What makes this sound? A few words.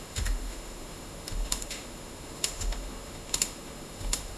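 computer keyboard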